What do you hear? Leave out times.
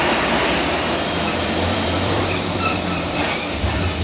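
Steady rumble and hiss of passing vehicles.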